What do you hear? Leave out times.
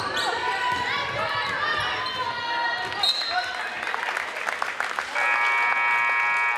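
Basketball being played on a hardwood gym court: sneakers squeak and a ball bounces, with voices calling in a large echoing hall.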